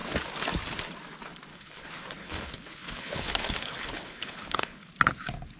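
Footsteps pushing through dense brush and dry leaves, stems scraping and twigs snapping in irregular clicks, with one sharper crack about five seconds in.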